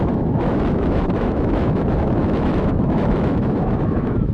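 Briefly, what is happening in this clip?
Wind buffeting the camera's microphone: a loud, steady low rumble with gustier stretches throughout, with faint voices underneath.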